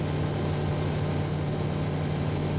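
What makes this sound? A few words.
aircraft engine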